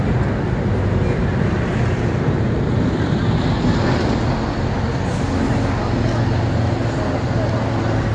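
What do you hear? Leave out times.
Steady rumble of city street traffic.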